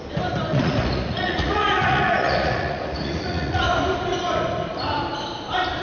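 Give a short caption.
Basketball game sounds in a large, echoing sports hall: the ball bouncing on the wooden court, with voices calling out on and around the court.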